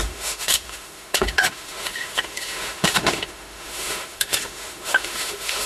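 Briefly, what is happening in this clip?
A hatchet chopping a wooden board into kindling sticks on a tree-stump chopping block: sharp wooden knocks and splitting cracks.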